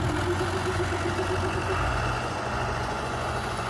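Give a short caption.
Fiat 640 tractor's diesel engine running steadily under load as it pulls a disc implement through the field.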